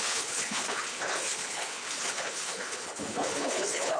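Handling noise as a cloth towel is swished about and table microphones are touched: rustling and a few knocks. Near the end there is a short vocal sound.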